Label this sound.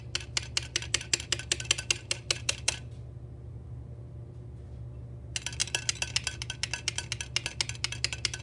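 cockatiel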